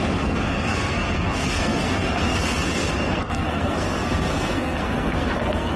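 Small diesel shunting locomotive running as it moves slowly along the track, a steady low rumble of engine and wheels, with a faint steady high whine above it.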